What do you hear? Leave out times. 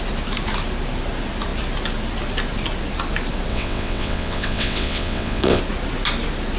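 Scattered small clicks and taps of a plastic spring clamp and small glue bottles being handled and set down on a workbench.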